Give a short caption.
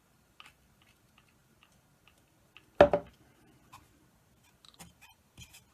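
Small clicks and taps of plastic being handled while PVC glue is dabbed onto a 3D-printed plastic part with the glue pot's brush.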